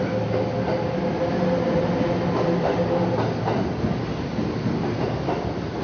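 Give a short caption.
Kintetsu limited express train (sets AL12 and AT57) pulling out of an underground station. Wheels click over rail joints as the cars pass.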